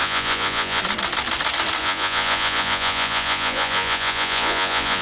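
Camera shutters clicking in rapid, continuous bursts.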